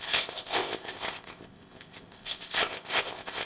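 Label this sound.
card pack wrapper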